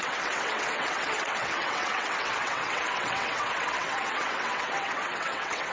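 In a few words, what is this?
applause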